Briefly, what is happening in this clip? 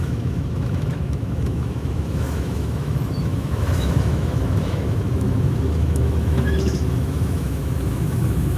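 Motor vehicle running, with a steady low rumble.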